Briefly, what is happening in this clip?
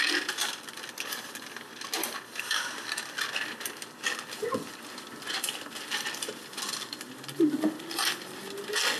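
Seibu 2000 series electric train standing still, with scattered clicks and rustles.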